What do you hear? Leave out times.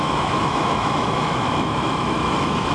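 Motorcycle riding on a road: steady engine and road noise.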